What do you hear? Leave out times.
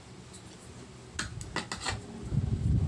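Metal spoon and fork clinking against a plate.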